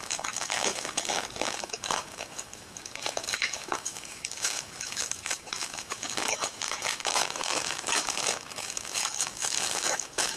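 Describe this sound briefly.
Clear cellophane shrink-wrap being torn and peeled off a new deck of cards by hand.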